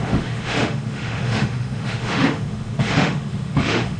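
Bedding rustling as a duvet-covered comforter is tucked in along the side of a mattress: a series of soft fabric swishes.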